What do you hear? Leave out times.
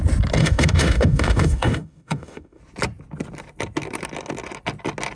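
Hand screwdriver turning a stainless steel screw into a threaded rivet on a plastic kayak hull to fasten a carry handle.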